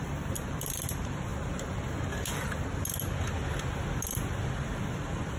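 Short metallic clicks from a hand tool turning the timing gears of an Aprilia RSV4 V4 engine on an engine stand while the engine timing is being set. The clicks come in four brief bursts over a steady low background noise.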